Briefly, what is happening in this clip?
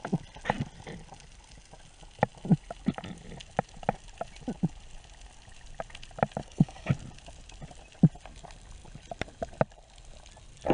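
Underwater sound of a spearfishing dive.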